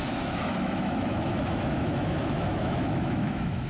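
MiG-29K fighter's twin turbofan engines running loud on the carrier deck, a steady rush of jet noise that eases slightly near the end.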